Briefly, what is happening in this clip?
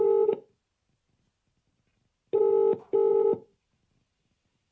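British telephone ringing tone of an outgoing call that has not yet been answered.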